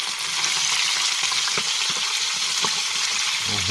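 Fish frying in a pan of hot oil: a steady sizzle with occasional small pops. A short steady hum comes in near the end.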